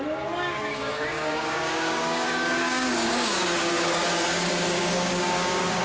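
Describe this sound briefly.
A pack of four-cylinder Hornet-class stock cars racing on a dirt oval, many engines running at high revs together.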